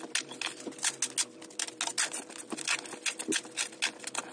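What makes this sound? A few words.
ticks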